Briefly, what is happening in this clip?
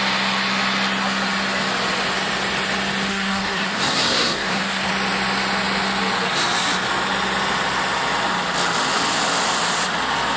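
Heavy-haul MAN truck's diesel engine running with a steady low hum as it slowly pulls a multi-axle modular trailer with an 800-tonne load, with a constant hiss over it.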